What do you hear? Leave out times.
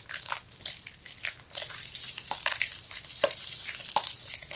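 Hands lathering a wet bar of soap: faint, continuous wet squishing and crackling of thick foam, full of tiny pops and clicks.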